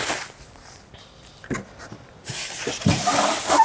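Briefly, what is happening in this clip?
Plastic packing wrap rustling as it is pulled out of a cardboard box.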